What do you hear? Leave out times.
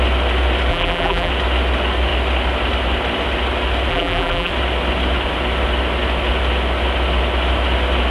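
Steady background hiss with a low hum underneath, unchanging throughout, with no distinct sounds from the pouring paste.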